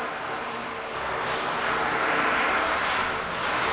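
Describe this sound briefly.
Mitsubishi NexWay high-speed traction elevator travelling down the shaft, heard inside the car: a steady hum with rushing air noise.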